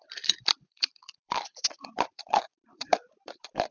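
Close-miked mouth crunching and chewing of crumbly, brittle chunks: irregular sharp crunches, several a second.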